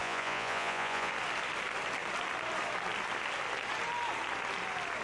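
A large audience applauding, many hands clapping together at a steady level, with a voice or two faintly heard over it.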